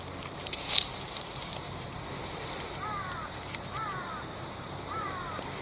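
A phone camera's shutter clicks once about a second in. Then come three short, clear bird calls about a second apart, each falling in pitch.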